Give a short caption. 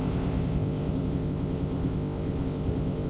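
Steady low road rumble of a car driving on a snow-covered highway, heard inside the cabin: engine and tyre noise with a faint steady hum.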